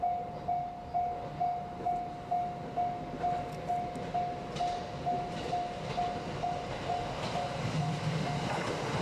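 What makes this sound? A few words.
train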